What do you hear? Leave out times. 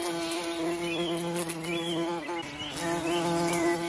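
Bumblebee buzzing in flight.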